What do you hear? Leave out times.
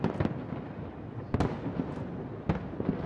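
Aerial fireworks shells bursting in quick succession: a dense run of booms and crackles.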